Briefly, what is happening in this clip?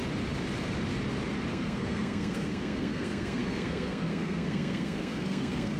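Freight train hauled by an E.494 electric locomotive passing through a station.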